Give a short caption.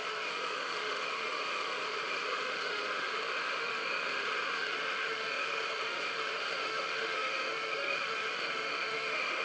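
Radio-controlled truck running steadily, a constant mechanical drone made of many level tones.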